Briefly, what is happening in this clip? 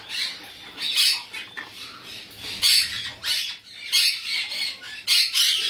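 Baby African grey parrots squawking: harsh, scratchy calls repeated over and over.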